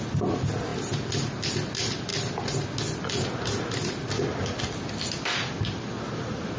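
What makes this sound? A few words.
screwdriver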